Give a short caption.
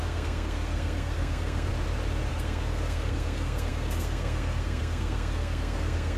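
Steady low electrical hum and hiss of a desktop microphone, with a few faint computer mouse clicks.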